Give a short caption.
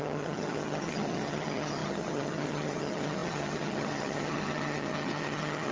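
NJ Transit double-deck commuter train moving slowly past the platform.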